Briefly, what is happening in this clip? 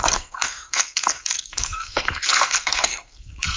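Cast net being swished and rinsed in shallow pond water: sloshing and splashing.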